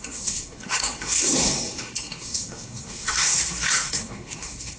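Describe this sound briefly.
Front foot mat being prised up and peeled off the plastic deck of a Kugoo Kirin Mini 2 electric scooter by hand: irregular short scrapes and clicks as fingers work under the mat's edge and the adhesive lets go.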